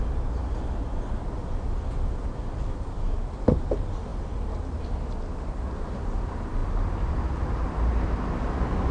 Albany Street, Edinburgh, Edinburgh, UK - Playing the railings and bouncing on the paving stones
19 Albany Street was another address at which Catherine Hogarth lived in Edinburgh as a young girl. I went to stand outside this building, to listen to its ambiences and atmospheres, to play its railings, and to hear the sounds that are present now. Obviously, there is much traffic. However fortuitously there is also a loose paving stone on which one can invent mischievous percussion, and also the sound of some glass recycling being done elsewhere further down the street...